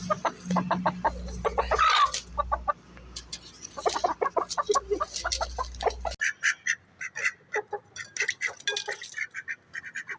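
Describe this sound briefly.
Aseel chickens clucking in quick runs of short notes.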